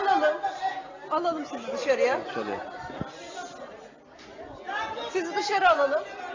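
Several voices talking over one another in Turkish, with a sharp click near the end.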